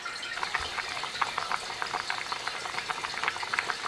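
Pot of pork kimchi stew simmering on low heat, the broth bubbling with a steady run of small pops and ticks that start about half a second in.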